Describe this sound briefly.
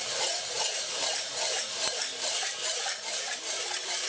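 Continuous metallic jingling and clattering from a walking procession of masked devils in sheepskin and straw costumes.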